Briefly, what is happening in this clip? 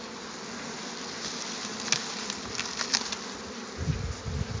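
Honeybees buzzing steadily on the frames of an opened wooden hive, with a few brief knocks and rustles as the cloth cover and box are handled.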